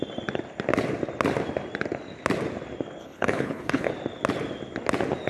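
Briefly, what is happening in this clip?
Aerial fireworks bursting overhead.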